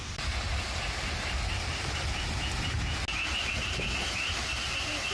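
Outdoor ambience: a steady hiss with an uneven low wind rumble on the microphone. From about one and a half seconds in, a rapid run of short, evenly repeated high chirps from a bird or insect.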